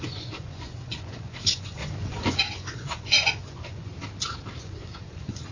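Forks and knives clicking and scraping on plates during a meal: about five short, scattered clicks, the loudest about halfway through.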